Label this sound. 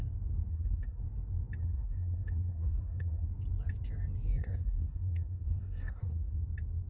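turn signal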